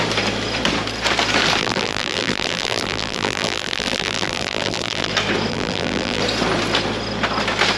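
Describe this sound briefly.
A Case excavator's engine running steadily while its bucket tears apart a wooden shed: wood cracking, splintering and crashing in repeated spells.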